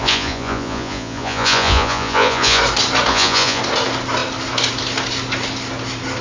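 Chisel tip of a Copic marker rubbing across mixed media paper in a series of short strokes, with a sharp click near the start.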